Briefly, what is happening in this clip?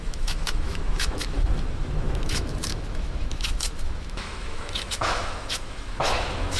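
Knife slicing green chillies held in the hand, a scatter of short sharp clicks as the blade cuts through, over a steady low rumble.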